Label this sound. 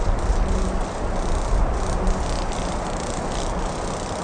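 freight train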